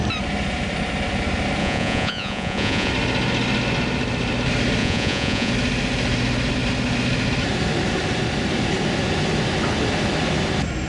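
Marine diesel engines of a harbour tug running with a steady low drone while manoeuvring a barge, with short high chirps about two and a half seconds in and again near the end.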